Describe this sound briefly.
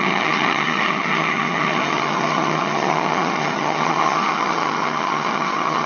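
Steady rushing wind noise on a skydiving camera's microphone during canopy flight, played back loud through a TV speaker.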